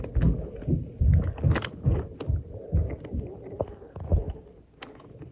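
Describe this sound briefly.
Wooden toy trains pushed by hand along wooden track: wheels rolling and clacking on the wood, with irregular knocks and thumps as the cars and track pieces are handled.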